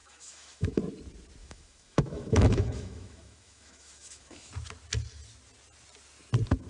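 Handling noise on a desk microphone: a string of knocks and thumps, the loudest a sharp click about two seconds in, as the microphone is switched on and adjusted before speaking.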